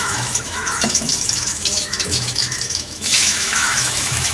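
Cooking oil heating in a kadai, sizzling and crackling with a steady hiss that grows louder about three seconds in.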